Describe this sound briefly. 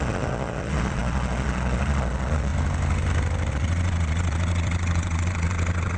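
North American T-28 Trojan's nine-cylinder radial engine and propeller running steadily at low taxi power, close by.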